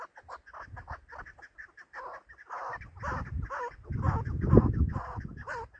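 Chukar partridge calling: a quick run of short clucking 'chuk' notes that builds into louder, repeated calls through the middle. A low rumble rises under the calls near the loudest part.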